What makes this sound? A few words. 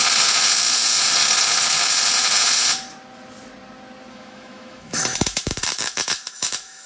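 welder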